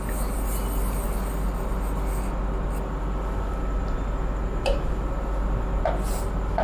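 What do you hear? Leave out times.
Marker pen writing on a whiteboard.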